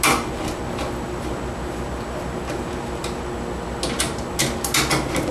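Screwdriver tightening the power supply's mounting screws into a steel PC case: a sharp click about a quarter second in, a few faint ticks, then a cluster of light metal clicks near the end.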